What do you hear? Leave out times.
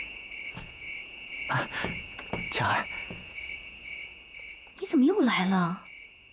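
Crickets chirping steadily in a night ambience.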